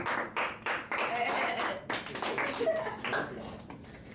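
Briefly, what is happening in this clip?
A short rising-and-falling whoop.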